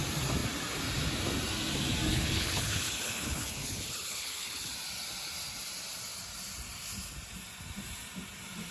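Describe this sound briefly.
Small industrial saddle-tank steam locomotive hissing steam as it moves off with its wagons.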